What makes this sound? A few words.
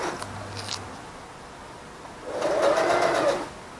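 sewing machine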